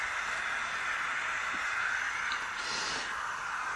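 Steady hiss of oxygen flowing into a non-rebreather mask and its reservoir bag, with a breath through the mask about three seconds in.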